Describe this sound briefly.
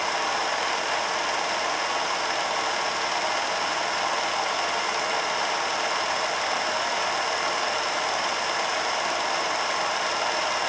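Home-movie film projector running: a steady mechanical whirr and clatter with a thin high whine, unchanging.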